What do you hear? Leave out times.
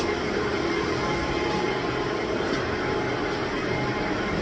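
Steady hum and whir of the cooling fans and air conditioning serving the radio and power equipment in a cell site equipment shelter, with a few faint clicks.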